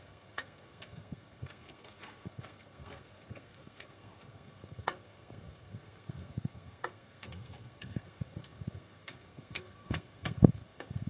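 Metal spatula stirring a thin lentil-rice masala in a stainless steel kadai, clicking and tapping irregularly against the pan. Soft low thuds join in during the second half, and the loudest knock comes near the end.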